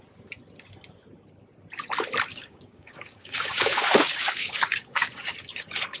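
A hooked barbel splashing in the shallows as it is scooped into a landing net: one splash about two seconds in, then a louder burst of thrashing from about three and a half seconds in that dies away in smaller splashes.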